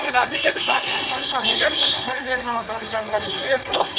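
A man speaking Telugu into a microphone, with vehicle horns honking two or three times in the traffic behind him.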